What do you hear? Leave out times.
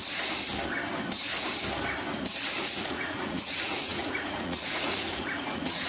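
Fully automatic wire cutting, stripping and double-end terminal crimping machine running its cycle.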